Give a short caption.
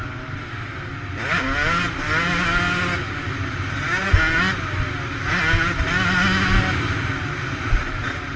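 Dirt bike engine heard on board, revving up and dropping back again and again as the rider shifts and works the throttle, with knocks from the bumps.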